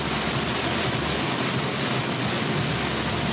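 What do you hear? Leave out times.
Heavy rain and road spray heard from inside a moving car: a steady rushing noise of rain beating on the car and tyres running through standing water.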